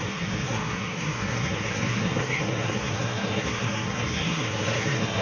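Steady low rumbling background noise with no distinct pecks or calls standing out.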